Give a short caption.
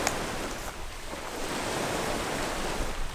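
Sea waves washing onto the shore.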